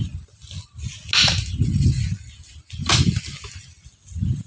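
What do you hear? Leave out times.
Digging a post hole by hand.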